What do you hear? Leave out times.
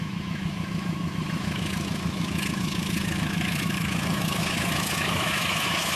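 Diesel-electric locomotive hauling a passenger train past at speed: a steady low engine note under the noise of wheels on rail.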